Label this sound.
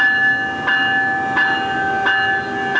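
locomotive bell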